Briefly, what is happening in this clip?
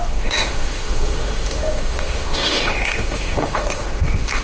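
Close-miked eating sounds: biting into and chewing a piece of chicken curry by hand, with wet mouth noises and a few sharp clicks.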